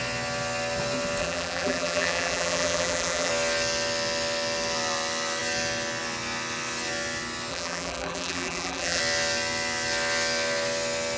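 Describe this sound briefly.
Corded electric dog grooming clippers with a 1/4-inch snap-on comb guard, running steadily and cutting through a dog's coat.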